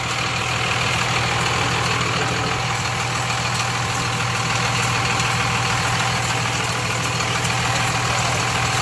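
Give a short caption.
Dodge truck engine idling steadily with a weird rattling noise. The rattle comes from a loose AC compressor pulley that is seizing up.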